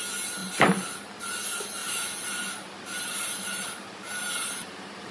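A hand tool rubbing over wood in repeated back-and-forth strokes, about one a second, six in all, with a sharp knock about half a second in. The strokes stop shortly before the end.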